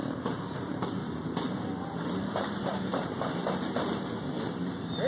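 Motorcycle engine running steadily while riding in slow street traffic. About halfway through comes a quick run of knocks, about five a second, and near the end a loud rising call.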